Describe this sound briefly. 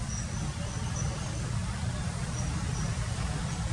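Outdoor ambience: a steady low rumble, with a faint high-pitched insect trill that comes and goes.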